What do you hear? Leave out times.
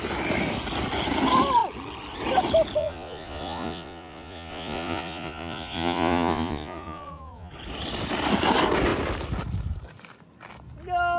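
GoolRC brushless motor in a Traxxas Stampede 4x4 RC truck driven hard on loose dirt: the motor whines.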